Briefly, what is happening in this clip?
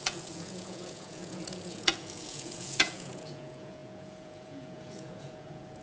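A burger patty sizzling on an electric grill plate, with sharp clicks of a spatula against the plate.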